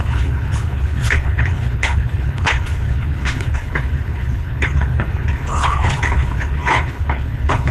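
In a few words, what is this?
window blind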